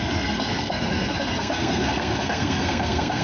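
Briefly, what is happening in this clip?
Freight train of open gondola wagons rolling past, with the steady noise of wagon wheels running on the rails.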